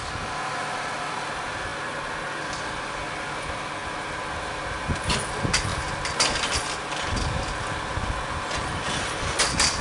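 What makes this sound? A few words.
ski lift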